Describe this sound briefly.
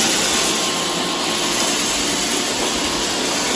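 iRobot Roomba robot vacuums running on carpet: a steady, even whir of suction motors and brushes.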